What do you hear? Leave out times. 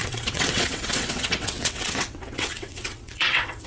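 Kitchen handling noises: rustling and small knocks as containers and ingredients are moved.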